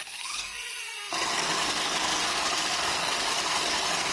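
Hitachi/Metabo triple-hammer brushless impact driver in auto mode driving a long screw into a wooden post. The motor whines up in pitch for about a second and a half, then the hammer mechanism kicks in and rattles loudly and steadily as the screw goes in.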